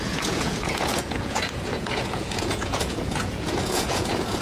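Metal shopping cart being pushed across a store floor, its wire basket rattling and its wheels clattering, with many small irregular clicks and knocks.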